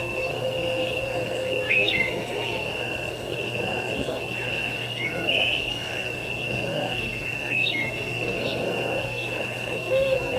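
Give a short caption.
Ambient soundscape fading in: a steady high whistling tone over a low hum.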